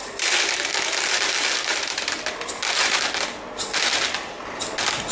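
Whole roasted coffee beans poured from a cup into a plastic bowl on a scale: a dense crackling rattle of beans landing, stopping and starting several times as they are weighed out.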